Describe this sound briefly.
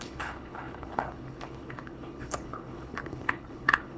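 Small scattered plastic clicks and rattles as a micro servo is handled and pressed into a 3D-printed plastic robot chassis.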